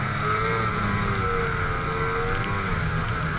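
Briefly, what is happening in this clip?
Snowmobile engine running steadily under way, its pitch rising and falling repeatedly.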